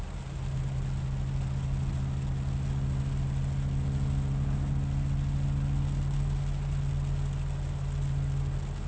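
Car engine and road noise heard inside the cabin while driving on a wet road: a steady low drone over the hiss of tyres on water. The drone drops away briefly near the start, then holds steady.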